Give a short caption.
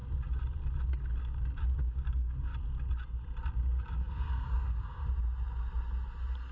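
Wind buffeting the microphone of a camera on a moving bicycle, a steady low rumble with tyre noise on concrete and frequent small rattles from the bike.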